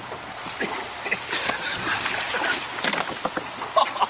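Knocking, scraping and splashing as a man leans off a wooden dock and reaches into pond water. About four seconds in, a man's wavering cry without words becomes the loudest sound.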